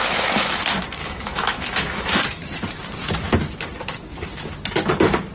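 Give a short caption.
Handling noises around wire dog crates: scattered sharp knocks and rattles.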